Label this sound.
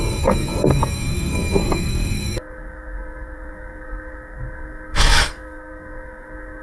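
rifle shot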